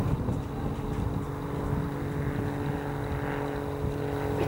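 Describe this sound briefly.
Ultralight aircraft's engine and propeller droning steadily as the plane flies overhead, over a gusty low rumble of wind on the microphone.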